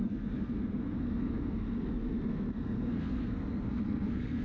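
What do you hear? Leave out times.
Yamaha Viking side-by-side's single-cylinder engine running steadily while driving.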